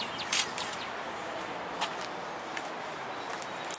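Outdoor ambience: a steady hiss with a few short, high bird chirps, the clearest about half a second in and another about two seconds in.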